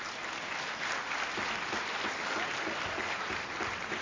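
Theatre audience applauding, a dense spread of clapping that fills in about a second in and thins out near the end.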